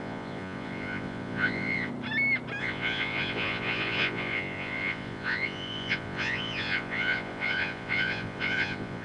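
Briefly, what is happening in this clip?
A flock of birds calling.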